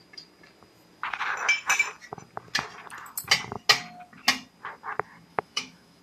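Small metal idol and spoon clinking and tapping against a plate as curd is rubbed over the idol by hand. A soft rubbing comes first, then a run of light clinks, a few of them ringing briefly.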